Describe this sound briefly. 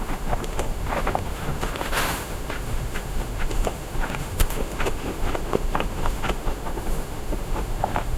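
Close-up eating sounds: wet chewing, biting and crunching of spicy stir-fried squid and pork belly with glass noodles.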